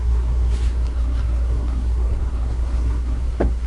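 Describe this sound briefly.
Steady low rumble in the room.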